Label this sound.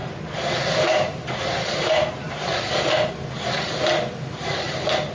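hairbrush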